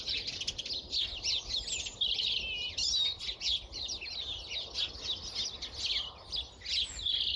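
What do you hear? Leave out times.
A mix of small garden birds (tits, house sparrows and finches) chattering and chirping together, many short high calls overlapping without a break, in louder flurries now and then.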